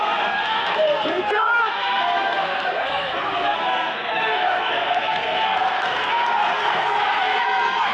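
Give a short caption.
Spectators in an echoing gym yelling and shouting encouragement at a wrestling bout.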